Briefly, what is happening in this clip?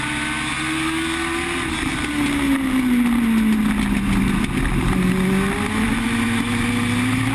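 Legend car's Yamaha 1200 cc four-cylinder motorcycle engine at racing speed, heard from inside the cockpit.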